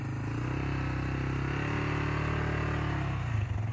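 ATV engine running steadily as the quad drives through a shallow stream, its pitch shifting slightly about three and a half seconds in.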